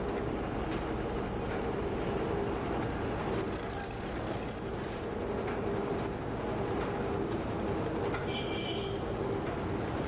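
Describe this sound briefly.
Wire nail making machine running at speed.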